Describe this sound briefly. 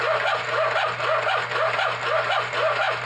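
Homemade motor-driven power hacksaw running: the electric motor hums steadily while the reciprocating blade saws through an aluminum bar with a rhythmic rasp on each stroke.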